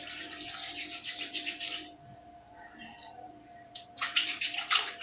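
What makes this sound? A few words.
water splashing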